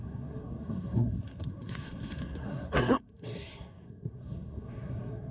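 Steady low rumble inside the cabin of a parked Ram van, with a couple of short knocks and rustles about a second in and again about three seconds in.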